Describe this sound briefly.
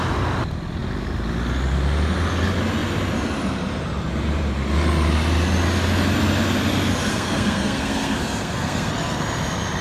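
Heavy dump trucks driving past, their diesel engines running with a low rumble and tyre noise rising and falling as each passes.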